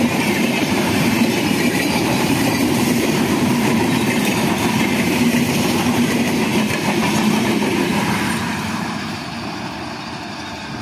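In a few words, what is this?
passenger train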